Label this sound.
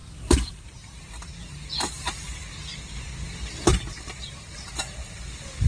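hoe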